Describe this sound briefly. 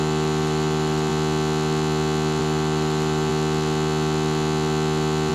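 Steady electrical mains hum, a low buzzy drone with many higher overtones, unchanging in pitch and level.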